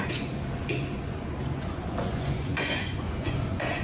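Metal fork and spoon clinking and scraping against a ceramic plate while eating, with a handful of sharp clinks spread through.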